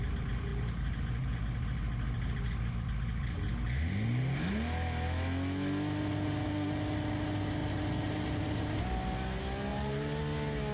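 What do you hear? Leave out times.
Turbocharged Toyota 2JZ inline-six in a drag-race Celica, heard from inside the car.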